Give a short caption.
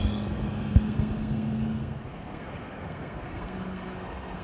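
Front-loader garbage truck backing up.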